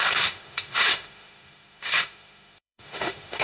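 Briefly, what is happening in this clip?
Salt and pepper grinders being twisted by hand.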